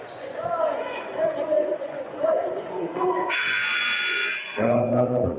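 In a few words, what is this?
buzzer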